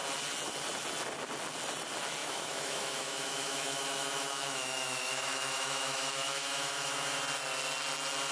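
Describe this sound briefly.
M690L drone's electric motors and propellers whirring in flight, the pitch of the whine drifting up and down as the motors change speed.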